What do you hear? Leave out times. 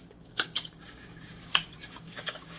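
Close-miked eating sounds: a person chewing crawfish.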